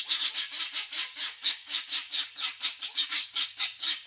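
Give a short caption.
Helmeted guinea fowl calling.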